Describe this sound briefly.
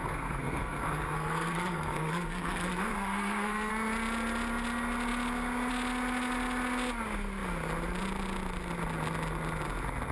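A two-stroke racing kart engine heard from onboard the kart.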